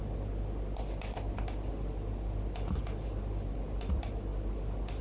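A handful of faint, scattered clicks from a computer keyboard and mouse, over a low steady room hum.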